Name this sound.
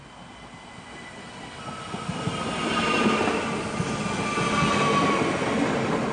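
electric train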